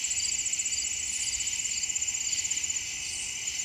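A chorus of night insects such as crickets: a steady, high, fast trill with a second steady buzz below it and a short chirp repeating about twice a second.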